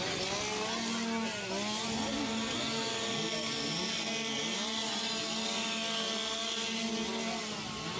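Several chainsaws revving at once: many overlapping rising and falling whines over a steady hum.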